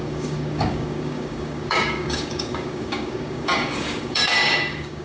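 Metal clanking: about five sharp clinks and clanks that each ring briefly, the loudest near the end.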